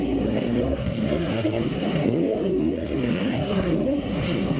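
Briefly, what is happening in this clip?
Motocross bike engine revving hard and easing off in quick cycles as it is ridden around a dirt track, heard from a helmet camera on the moving bike.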